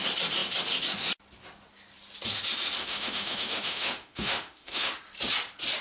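Hand-sanding cured epoxy and woven glass mat along a fibreglass boat keel with a sanding pad, feathering the glassed edge flush. Quick back-and-forth strokes, about six a second, stop suddenly after about a second and a half and start again about a second later. Near the end they slow to separate strokes about two a second.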